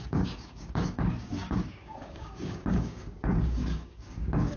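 Chalk writing on a blackboard: a run of short, irregular scratching strokes as a word is written.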